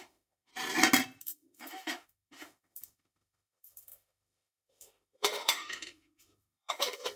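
Aluminium plates used as lids clinking and scraping against aluminium cooking pots as they are lifted off and moved. The metal clatters in several separate bursts, some ringing briefly, and the longest, loudest clatter comes near the end.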